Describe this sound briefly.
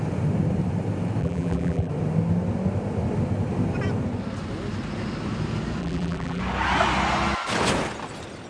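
Car engine running as the car is driven, its pitch rising and falling several times with acceleration and gear changes.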